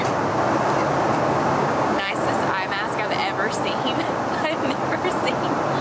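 Steady jet airliner cabin noise in flight, the even rush of airflow and engines. A woman's short, high-pitched wordless vocal sounds come in about two seconds in.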